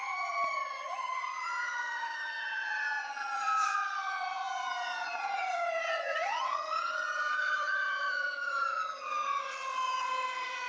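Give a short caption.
Fire truck siren wailing as the ladder truck approaches and passes. It rises and falls several times.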